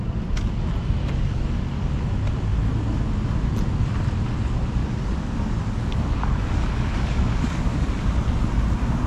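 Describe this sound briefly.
City street ambience.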